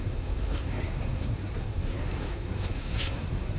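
A few brief soft rustles of makeup products being handled, over a steady low hum.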